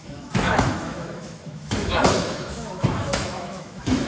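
Boxing gloves striking Muay Thai pads held by a trainer: sharp slapping impacts in quick pairs, about three pairs a second or so apart.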